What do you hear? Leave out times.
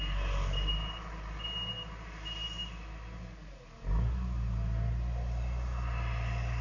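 A self-propelled olive harvesting machine's engine running.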